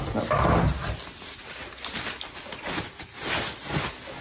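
Cardboard box packaging and a plastic-wrapped chalkboard being handled: a thump about half a second in, then light, scattered rustling.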